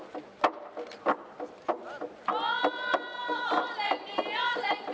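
Phom log drum, carved from a single log, beaten with wooden beaters in quick, uneven strokes, about three a second. From about two seconds in, a group of voices joins in with a long chanted call for a couple of seconds.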